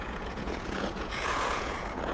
Ice skating from distance. Zoom H4n, AT835ST microphone.